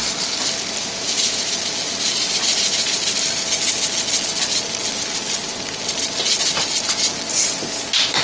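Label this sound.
seasoning jar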